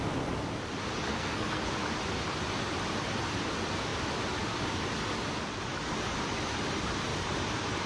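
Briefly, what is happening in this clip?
Rushing stream water.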